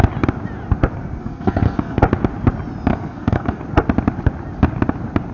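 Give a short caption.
Fireworks display.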